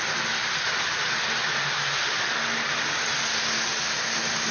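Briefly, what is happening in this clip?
Tri-ang model trains running on the layout's track: a steady whirring rush of the small electric motors and metal wheels on the rails, with a faint hum that comes and goes.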